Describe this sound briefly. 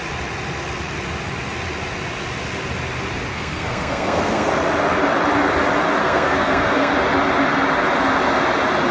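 Twin-turboprop Dornier 228 landing and taxiing past close by.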